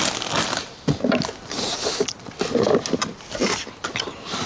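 A cardboard box and its packaging being handled and rummaged through: irregular rustles, scrapes and soft knocks, a little louder about a second in and near the middle.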